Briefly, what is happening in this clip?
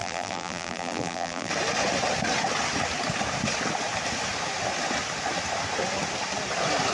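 Earth and stones of a landslide sliding down a hillside: a steady rushing noise with a few scattered knocks of falling rocks.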